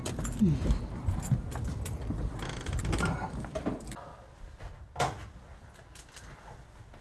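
Household handling sounds: scattered clicks, rustles and creaks as bags and objects are handled, with one sharp knock about five seconds in, then quieter.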